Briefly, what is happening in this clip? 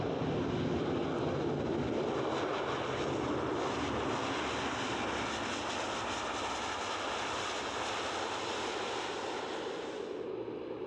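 Bombardier Dash 8-Q400's twin turboprops: a low hum on approach that slowly grows.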